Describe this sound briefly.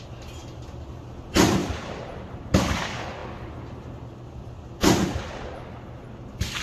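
Gunshots on an outdoor shooting range: seven reports at uneven intervals, each with an echoing tail.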